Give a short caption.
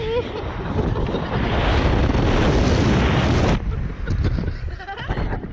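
Wind rushing over the on-board microphone of a SlingShot reverse-bungee ride as it launches and flies, with riders screaming and laughing.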